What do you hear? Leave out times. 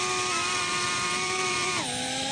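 FPV quadcopter's brushless motors and propellers whining, recorded by its own onboard camera. The pitch steps up and down with the throttle.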